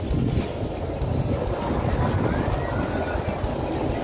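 Wind buffeting the camera microphone: a steady low rumble, with faint voices behind it.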